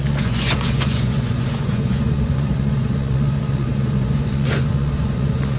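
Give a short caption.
A steady low hum throughout.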